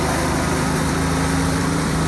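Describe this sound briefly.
2003 Great Dane 52-inch stand-on mower (GDSS23KAE) running at full throttle with its blades cutting tall grass, the engine held steady under load.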